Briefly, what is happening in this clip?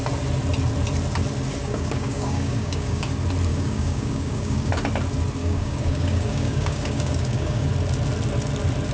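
Mie goreng noodles sizzling as they are stir-fried in a hot pan, with scattered sharp clicks and scrapes of the cooking utensil against the metal, over a steady low rumble.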